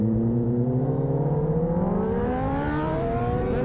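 Kawasaki ZX-10R's inline-four engine accelerating hard under full throttle, its pitch climbing steadily through a gear, with an upshift near the end where the pitch drops and starts rising again. Wind noise grows as speed builds.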